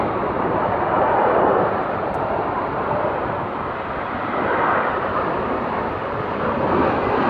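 Jet noise from Blue Angels F/A-18 Hornets flying over the airfield, a steady roar that swells twice as the jets pass.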